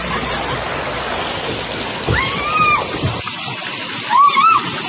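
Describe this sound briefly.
Steady rush of water running down a water slide.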